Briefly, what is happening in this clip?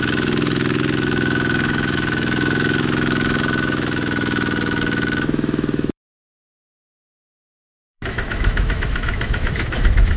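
Single-cylinder diesel engine of a Kubota two-wheel walking tractor running with an even, rapid beat.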